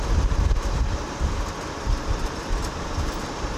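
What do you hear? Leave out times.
A 1977 Ford F-250 pickup driving at road speed, heard from inside the cab.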